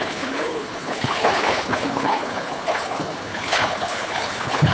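Water splashing and sloshing in short irregular bursts as a polar bear moves and ducks its head in its pool.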